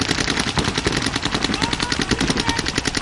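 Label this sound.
paintball marker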